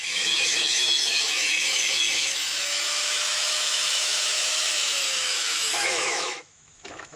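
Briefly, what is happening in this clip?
Handheld angle grinder grinding the edge of a board down to a marked line.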